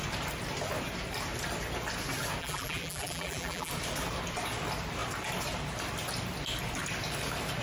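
XL pit bull puppies eating together from one bowl: faint, irregular clicks and smacks of chewing and lapping, one slightly sharper click near the end.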